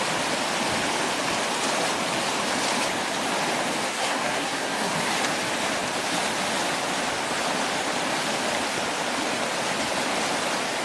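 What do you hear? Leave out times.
Loud, steady rushing of whitewater churning through a river rapid.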